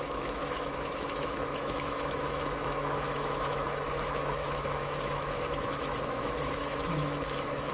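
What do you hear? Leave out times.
Borehole well's deep-suction water pump running steadily with a constant mechanical hum, flushing soapy water out of the well pipe.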